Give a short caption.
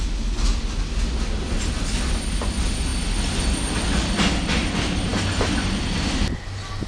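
Freight train covered hopper cars rolling past, a heavy low rumble with the wheels clacking over the rail joints. The rumble carries on after the last car has gone by.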